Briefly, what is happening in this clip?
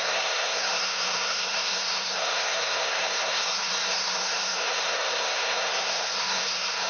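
Belt grinder running, with an N690 steel knife blade being hollow-ground against its contact wheel.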